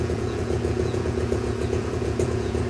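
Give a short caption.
A motor running with a steady low hum, holding an even pitch throughout.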